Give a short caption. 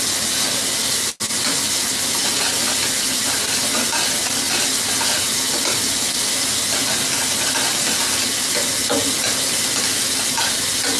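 A spoon stirring rice in a metal pot on the stove, with scattered clinks against the pot over a steady hiss from the cooking pot.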